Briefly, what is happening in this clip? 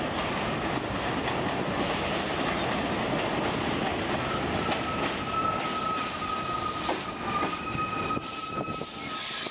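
R46 subway train pulling into the station, its wheels rumbling on the rails with some clicking over the rail joints.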